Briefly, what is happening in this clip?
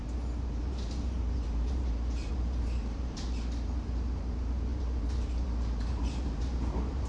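Cabin noise of an MTR East Rail Line Metro-Cammell electric multiple unit (MLR refurbished stock) running at speed: a steady low rumble from wheels on track, a steady hum, and scattered sharp clicks.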